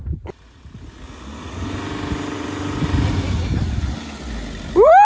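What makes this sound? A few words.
car engine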